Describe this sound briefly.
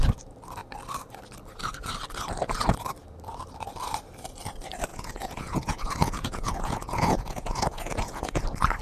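A corgi chewing and crunching raw food up close, with wet chomps and crunchy bites.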